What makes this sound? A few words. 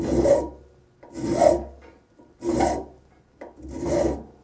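hand file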